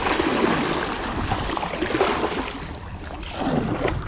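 Fast river water rushing and splashing around a small paddled boat running through a riffle, with a few short knocks near the end.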